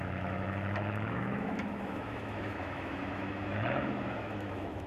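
Off-road 4x4's engine running under load as it pushes through deep snow. It revs up about a second in and again, louder, around three and a half seconds in.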